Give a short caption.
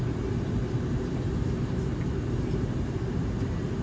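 In-flight cabin noise of an Airbus A321neo, heard from a window seat over the wing: a steady low rumble of its Pratt & Whitney geared turbofan engines and the airflow.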